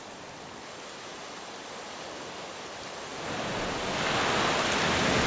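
Atlantic surf washing on a rocky shore: a steady wash of water, then a wave surges in about three and a half seconds in and grows louder as it breaks over the rocks close by.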